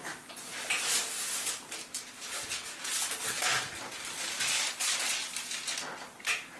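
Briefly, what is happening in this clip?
Irregular kitchen handling sounds: utensils and bowls knocked, scraped and set down on the counter as sugar and fat are tipped into a mixer.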